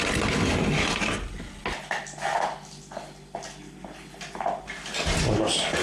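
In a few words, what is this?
plastic bag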